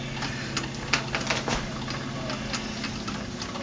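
Irregular light clicks and ticks from a home-made two-wheel straddle knurling tool rolling under pressure on a mild steel workpiece as the lathe spindle is turned by hand and the carriage is fed along, over a steady low hum.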